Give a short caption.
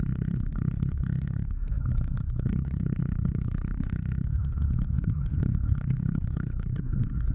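ATV engine running steadily, with the clatter of the machine jolting over loose rock.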